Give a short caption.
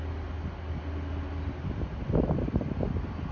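A boat engine running steadily, a low drone.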